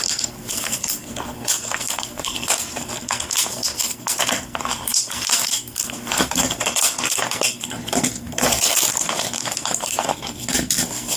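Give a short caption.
Thin clear plastic blister packaging crinkling and crackling in irregular bursts as hands pull small plastic toy accessories out of it, with a quieter stretch in the latter half.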